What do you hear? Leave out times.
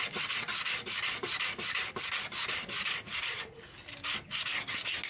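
Sandpaper rubbed by hand along a steel wood-carving chisel in quick, repeated back-and-forth strokes.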